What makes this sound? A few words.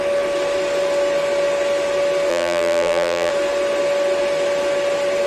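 metal parts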